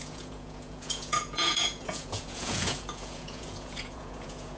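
Metal forks and spoons clinking and scraping on ceramic dinner plates during a meal, in scattered sharp clicks that cluster about one and a half seconds in, with a short soft rushing sound about two and a half seconds in.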